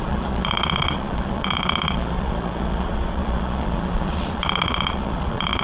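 Piezo buzzer driven by a CD4060 oscillator circuit, sounding an old-style telephone ring: two short rings, a pause, then two more. Each ring is a rapid buzzing trill of about sixteen pulses a second, lasting about half a second.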